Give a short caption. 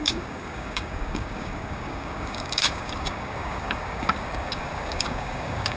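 Dry sticks and twigs clicking and knocking against each other as they are handled and poked into the ashes of a fire pit: a scatter of sharp, separate clicks.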